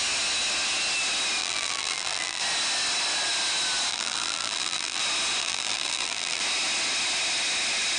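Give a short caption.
Lockheed Martin F-35B Lightning II's Pratt & Whitney F135 jet engine running as the jet taxis.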